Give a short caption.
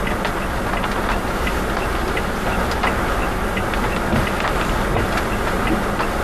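Raindrops ticking irregularly on a car's windshield and roof, over the steady low hum of the car driving, heard from inside the cabin.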